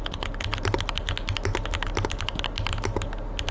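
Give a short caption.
Continuous fast typing on a Think6.5 v2 gasket-mount mechanical keyboard with lubed, filmed Marshmallow switches on an FR4 plate with Poron plate foam, under CMK Modo 2 keycaps: a dense clatter of keystrokes with a few short pauses.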